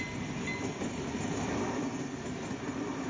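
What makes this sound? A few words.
level crossing bell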